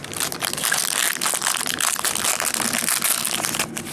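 A foil trading-card pack wrapper being torn open and crinkled by hand, a dense run of irregular crackles that is loudest in the middle.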